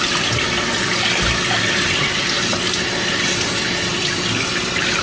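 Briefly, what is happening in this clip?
Water dripping and splashing from soaked dreadlocks into a kitchen sink.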